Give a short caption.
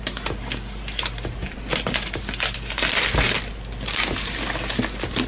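Clear plastic shrink-wrap being torn and peeled off a MacBook Air box.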